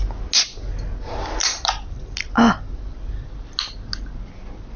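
Aluminium can of diet cola being handled and its pull tab worked open: a string of sharp clicks and taps, with a duller knock a little after two and a half seconds in.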